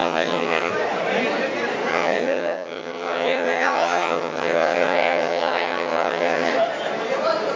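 Several people talking over one another, a steady chatter of voices in a large hall.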